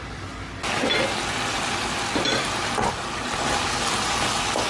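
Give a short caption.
Food frying in a pan: after a few knocks.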